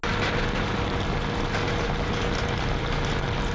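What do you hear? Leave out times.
Steady rain falling on metal gutters and grass, with a steady engine hum underneath from a petrol generator running to help the pumps and charge the batteries.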